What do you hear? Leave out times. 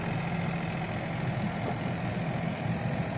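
A diesel engine idling with a steady, even hum throughout.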